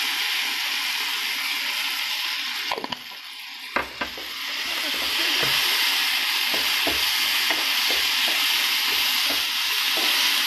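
Onions, capsicum and tomato sauce sizzling in a non-stick frying pan while a spatula stirs them, tapping and scraping the pan with repeated short knocks. The sizzle dips briefly about two and a half seconds in and then picks up again.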